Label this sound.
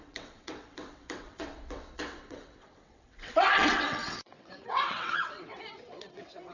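clicks and yell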